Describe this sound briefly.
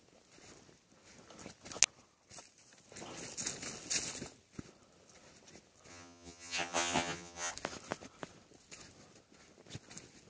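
Footsteps of a hiker on a dirt trail strewn with dry leaves, crunching unevenly, with brushing through dry twigs and a couple of sharp clicks.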